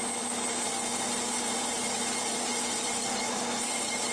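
Clausing metal lathe running at 400 RPM while a cutoff tool plunge-cuts a groove into a spinning aluminum pulley blank: a steady machine hum with the hiss of the cut.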